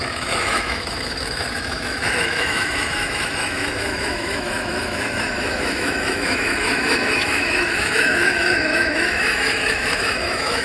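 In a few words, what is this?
RC car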